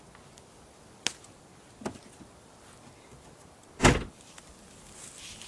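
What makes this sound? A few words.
car tailgate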